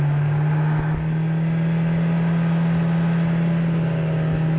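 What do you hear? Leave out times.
Snowmobile engine running steadily at trail speed, heard from the sled itself.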